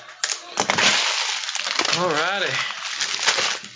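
Foil trading-card pack wrapper crinkling and being crumpled: a dense rustle with sharp crackles that starts about a second in. A person's voice is heard briefly in the middle.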